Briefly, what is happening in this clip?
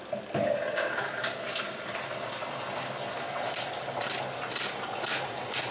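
Chicken pieces sizzling in a frying pan.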